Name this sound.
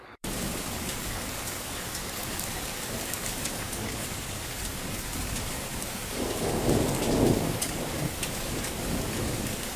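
thunderstorm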